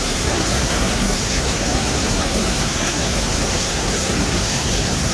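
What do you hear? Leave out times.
The Rhine Falls at close range: heavy whitewater pouring over rock, a dense, steady rush of falling water that does not change.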